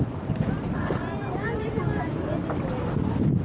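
Steady wind noise on the microphone and the sea aboard a boat, with faint voices of people on board and a few small knocks.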